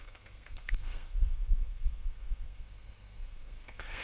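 A quiet room with a few faint computer mouse clicks in the first second and a soft low thump about a second in.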